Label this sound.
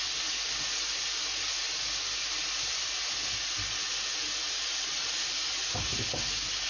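frying meat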